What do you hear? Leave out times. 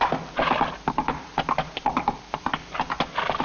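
A horse galloping over ground.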